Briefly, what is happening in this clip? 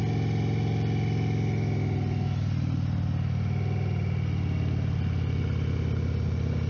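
Large touring motorcycle's engine running at low revs through slow, tight figure-eight turns. Its pitch dips and rises gently a few times as the throttle is eased on and off.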